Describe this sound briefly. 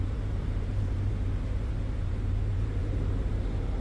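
Steady low rumble with an even hiss over it: the background noise of a large hall, with no distinct event.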